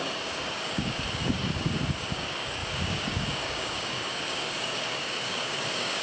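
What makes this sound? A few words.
rain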